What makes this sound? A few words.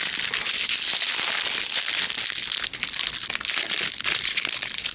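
card pack wrapper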